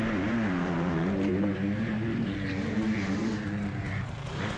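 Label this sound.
dirt bike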